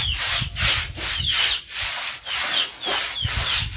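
Broom scrubbing a wet pen floor, back-and-forth strokes about three a second, each a scratchy hiss.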